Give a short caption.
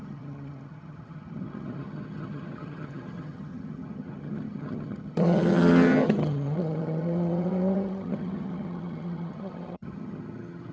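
Sport motorcycle engines revving and accelerating in several clips cut together.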